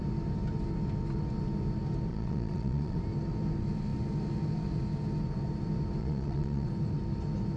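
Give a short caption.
Steady cabin noise inside an Airbus A320 taxiing on the ground, engines at idle: a low hum with a few steady tones held over it.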